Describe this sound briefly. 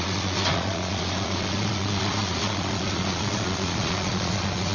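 Circuit board crushing and recycling machine running: a loud, steady low hum under a broad rushing noise.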